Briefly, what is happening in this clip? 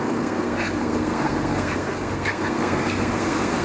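A boat's engine running steadily, with wind buffeting the microphone and sea water rushing along the hull.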